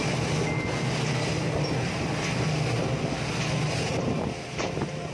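Motorboat running at speed: a steady engine drone under the rush and splash of water breaking along the hull, dipping briefly about four seconds in.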